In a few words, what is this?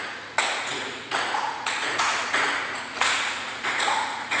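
table tennis ball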